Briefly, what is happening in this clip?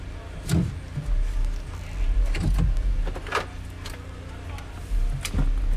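Light knocks and clicks of a car door speaker being handled and pressed into its mounting hole in the door's metal frame, a few separate taps, over a low rumble that comes and goes.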